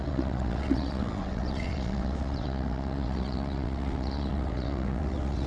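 Kato mobile crane's diesel engine idling steadily, with a few faint bird chirps.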